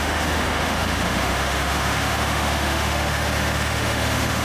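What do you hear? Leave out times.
Four-cylinder piston engine of a low-wing single-engine plane running with its cowling off, propeller turning.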